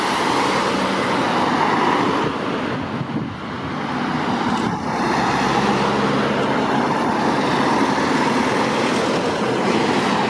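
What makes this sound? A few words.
police car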